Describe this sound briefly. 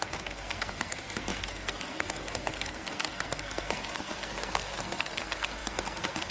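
HO-scale model Twilight Express passenger train running past on sectional track.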